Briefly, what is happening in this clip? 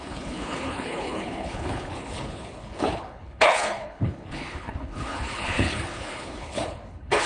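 Drywall taping knife scraping and wiping joint compound along mud-covered paper corner tape in an inside drywall corner, in a series of strokes, a few sharper scrapes standing out.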